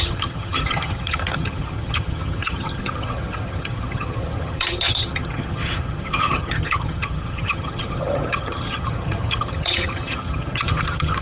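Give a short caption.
Close-up eating of boiled snails: chewing and sucking the meat from the shells, with irregular sharp clicks and smacks throughout.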